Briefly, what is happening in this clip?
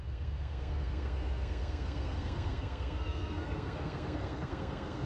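An Amtrak train led by a GE Genesis diesel locomotive passes close by.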